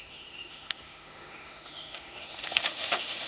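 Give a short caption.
Birds chirping faintly.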